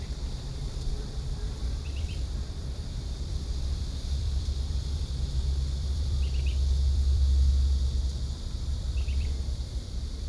保安街二段267巷2弄, Shulin District, New Taipei City - Birds with high-speed rail
Birds with high-speed rail, The high-speed train traveling out from the tunnel after., Binaural recordings